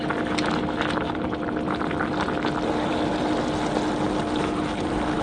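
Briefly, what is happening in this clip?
Pork belly and daikon bubbling and sizzling as their soy-based simmering liquid is boiled down to a glaze.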